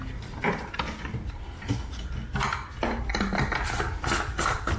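Ratchet wrench clicking irregularly while a bolt on the bracket below a BMW E36 M3's coolant reservoir is loosened, with the clicks coming closer together in the second half.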